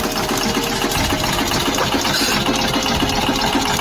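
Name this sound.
boat engine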